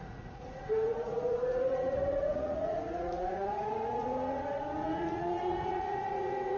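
Several civil-defence air raid sirens winding up together about half a second in. Their pitches rise and settle into a steady chord of tones over a siren tone already sounding, with a hiss of rain underneath.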